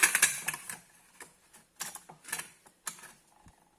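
Stainless-steel pressure cooker lid being set onto the pot and twisted shut: a rattling clatter of metal on metal at first, then a few separate scrapes and clicks as it seats and locks.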